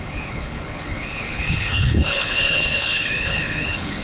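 Mini RC hovercraft's small brushless motors (Mamba 1105 5500kv with Gemfan D51 propellers) give a thin, high whine whose pitch wavers up and down with throttle and steering, from about a second in until near the end. A short low thump comes just after two seconds in.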